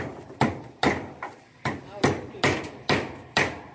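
A hammer driving nails, struck in a steady rhythm of about two blows a second, around nine strikes.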